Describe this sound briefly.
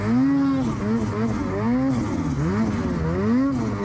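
Turbocharged 850 cc two-stroke snowmobile engine revving up.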